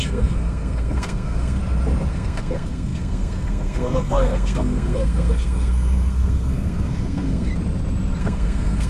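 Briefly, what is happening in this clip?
Truck's diesel engine running under light load as the rig drives slowly, heard from inside the cab as a steady low rumble.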